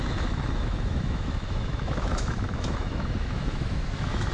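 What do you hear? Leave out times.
Dual-sport motorcycle being ridden, its engine running steadily under heavy wind rumble on the microphone.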